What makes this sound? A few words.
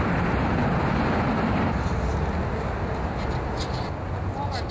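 ambient noise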